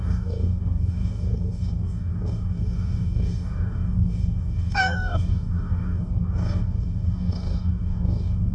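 A domestic cat purring steadily while being stroked, with one short meow about four and a half seconds in. Short high calls repeat faintly in the background.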